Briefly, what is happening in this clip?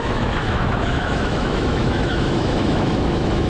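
Racing kart engine running at speed, heard from onboard the kart as a steady, loud drone without pauses.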